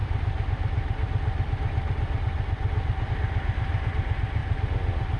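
Motorcycle engine running at low revs near idle, a fast, even low exhaust pulse, with a thin steady whine above it.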